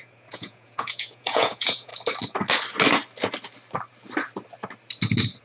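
Cellophane shrink wrap being torn off a cardboard card box and crumpled, a run of irregular crackles and rustles, with a heavier thump from the box being handled near the end.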